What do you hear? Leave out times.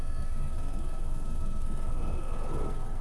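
Eurocopter AS350 B2 Écureuil helicopter running, heard from inside the cockpit.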